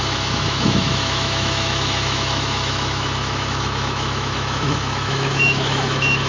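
Kubota DC-68G Harvesking crawler combine's diesel engine running steadily as the machine backs down loading ramps. Near the end a reversing alarm starts beeping, two short high beeps about half a second apart.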